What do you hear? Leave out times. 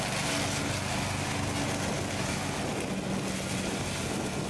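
Poulan Pro riding lawn mower's engine running steadily under load as it cuts tall grass.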